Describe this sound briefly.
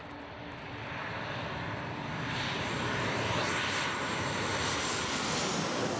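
Boeing 737 jet airliner coming in to land and passing low overhead.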